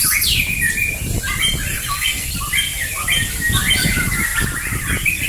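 White-rumped shamas (murai batu) singing in a contest, a dense run of overlapping whistles and trills with no pauses, over a low rumble.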